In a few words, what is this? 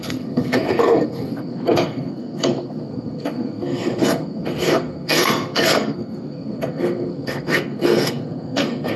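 hand file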